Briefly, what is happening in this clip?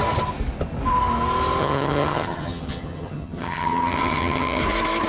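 A turbocharged BMW inline-six engine, swapped into a BMW 2002, revs up and down while the tires squeal in long, steady screeches with short breaks between them, as the car slides.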